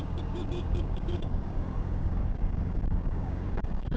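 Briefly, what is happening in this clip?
Steady low rumble of a road vehicle under way.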